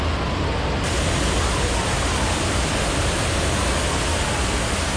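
Flash-flood special effect: a heavy torrent of water cascading down the rocks and spraying, a loud, steady rush. About a second in, the hiss grows brighter.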